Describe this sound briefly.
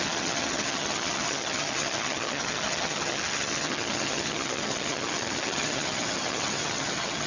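Sea surf washing on a rocky shore, a constant rushing noise that swells and eases slightly.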